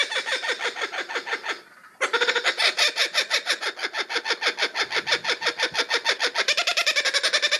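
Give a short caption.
Laughing kookaburra calling: a long run of rapid chattering notes that rise and fall in pitch.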